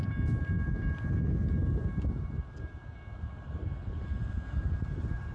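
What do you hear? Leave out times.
Cars and a bus passing over a railroad crossing, with wind buffeting the microphone. Under them runs a steady high ringing from the crossing's warning bell, left sounding because the malfunctioning gate is stuck on the signal lights.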